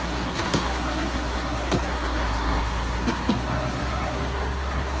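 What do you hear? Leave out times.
Diesel engine of a timber-laden Volvo flatbed truck pulling slowly along a steep, muddy track. It grows louder as the truck comes close, with a faint whine rising and falling in pitch and a few sharp knocks.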